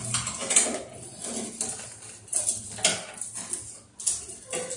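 White and bare copper ground wires of a 14-2 cable being pushed behind the breakers of a metal panel box, scraping and tapping against the steel and the breakers in light, irregular clicks and rustles.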